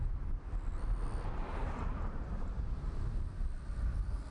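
Jet engines of an Airbus A320-200 airliner running as it rolls along the runway, a steady low rumble with a broad hiss that swells about two seconds in.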